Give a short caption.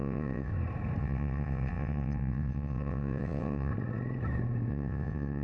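Kawasaki Vulcan VN800 V-twin motorcycle engine running under way, its revs rising and falling several times as the bike accelerates and changes gear.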